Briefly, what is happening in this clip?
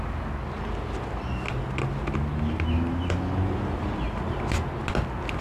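Scattered sharp clicks and knocks as gloved hands handle an opened MacBook Air.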